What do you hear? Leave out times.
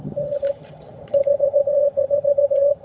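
Morse code (CW) from a portable QRP ham transceiver: a single steady beep keyed on and off in dots and dashes over a band of receiver hiss, with a few low thumps.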